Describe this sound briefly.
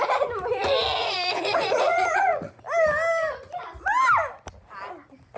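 Children laughing hard.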